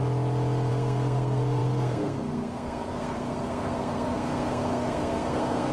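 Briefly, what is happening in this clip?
Ford 6.8-litre V10 gas engine of a motorhome heard from inside the cab, working hard at full throttle up a grade with a steady, loud drone.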